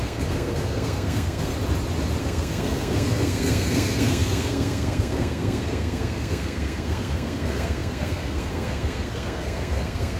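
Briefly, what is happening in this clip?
A slow-moving freight train's cars rolling past.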